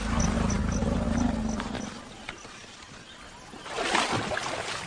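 Forest elephant rumbling, a deep low call lasting about two seconds, followed near the end by a brief rush of noise.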